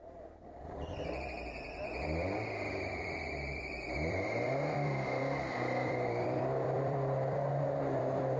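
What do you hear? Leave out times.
UAZ-469 off-roader's engine revving hard as it churns through a deep mud-and-water rut, wheels spinning.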